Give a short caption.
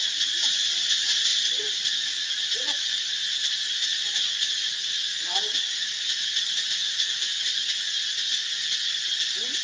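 Steady, high-pitched chorus of insects, an unbroken shrill drone, with faint short wavering calls scattered underneath it.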